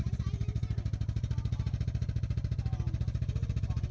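Yamaha Aerox 155's single-cylinder four-stroke engine idling steadily through an aftermarket IXIL full exhaust system with its dB killer fitted, a fast even exhaust pulse.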